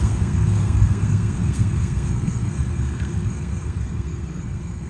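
Crickets chirping faintly in a steady, evenly pulsing trill over a low rumble, the whole slowly fading. A faint click about two seconds in.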